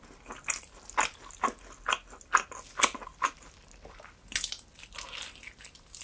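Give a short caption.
Close-miked ASMR eating: a person biting and chewing food, a dense run of short crunchy, sticky clicks.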